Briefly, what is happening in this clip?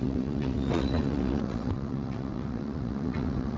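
Electric commuter train running along the line: a steady hum of motors and rolling wheels.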